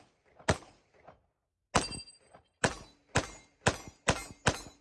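FN FNX-45 Tactical pistol firing .45 ACP hollow-point rounds in a magazine dump, about nine sharp shots with a short echo after each. The shots are spaced out at first, then come at roughly two a second.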